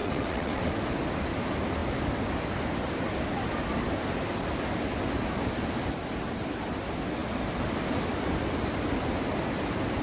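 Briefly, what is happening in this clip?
Iguazu Falls, a massive waterfall, pouring into its gorge: a loud, steady rush of falling water with no let-up.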